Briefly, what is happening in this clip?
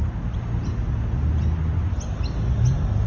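A bird chirping.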